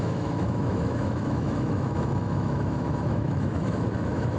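Royal Enfield Bullet's single-cylinder engine running steadily while riding, with a continuous rush of road and wind noise.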